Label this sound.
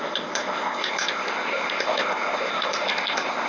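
writing input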